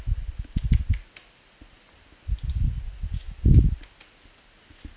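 Typing on a computer keyboard: two short bursts of keystrokes, the second ending in one louder knock.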